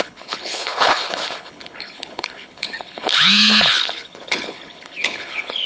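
Domestic ducks dabbling in shallow water, their bills making scattered short splashy clicks. About three and a half seconds in, one loud drawn-out quack lasts about half a second.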